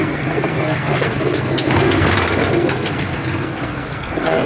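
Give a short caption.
A loft of domestic pigeons cooing, many low wavering calls overlapping throughout.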